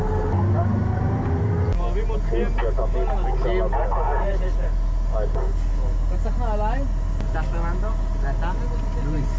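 Several men talking and calling out over the steady low drone of a vehicle engine, with a change in the sound about one and a half seconds in.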